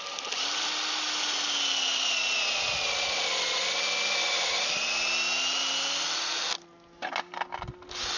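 Cordless drill with a 7/16-inch bit boring a sap taphole into a maple trunk; the motor runs steadily, its pitch sagging toward the middle and rising again. It stops about six and a half seconds in, followed by a few knocks and a second, shorter run of the drill near the end.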